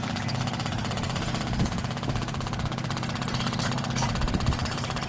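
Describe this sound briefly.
Waste-oil distillation unit's machinery running steadily: a low drone with a fast, fine rattling pulse, a sign the unit is running stably.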